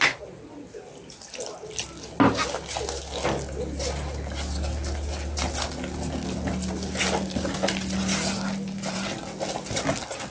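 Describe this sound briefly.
Fingers stirring a wet flour batter in a metal bowl: faint, irregular soft scraping and patting.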